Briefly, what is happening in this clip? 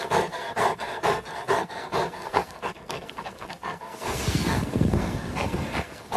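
A Saint Bernard panting close by, a quick, even rhythm of breaths.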